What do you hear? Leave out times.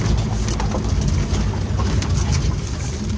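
A Daihatsu Terios engine droning as the car drives along a rocky dirt track, heard from inside the cabin. The engine note shifts up and down, and short knocks and rattles come from the tyres and body over the stones.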